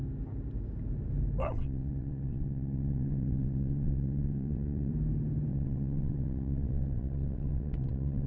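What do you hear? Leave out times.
Car interior noise while driving: a steady engine hum and road rumble heard from inside the cabin, the engine's pitch shifting up and down several times.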